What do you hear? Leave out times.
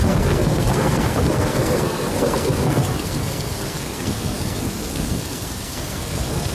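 Steady rain with low rolling thunder.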